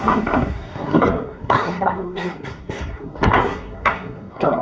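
Large hollow plastic toy building blocks knocking and clattering together as they are handled and set down, in a series of sharp irregular knocks.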